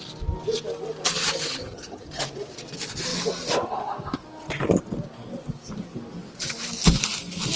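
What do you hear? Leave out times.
Rustling and handling noise from a leather backpack and plastic-wrapped bags being moved and turned over, in several short bursts.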